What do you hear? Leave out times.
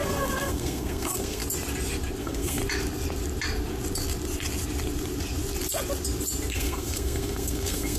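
Six-week-old Shih Tzu puppies playing in a wire pen: scattered light taps, scrabbles and clicks of paws and claws on the pad and pen.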